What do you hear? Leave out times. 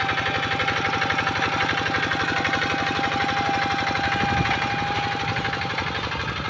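A hand tractor's single-cylinder diesel engine runs steadily under the work of ploughing a dry rice field, with a fast, even firing beat.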